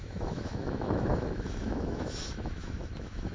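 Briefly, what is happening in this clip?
Wind buffeting the phone's microphone.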